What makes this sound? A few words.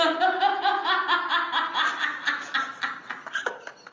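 laughter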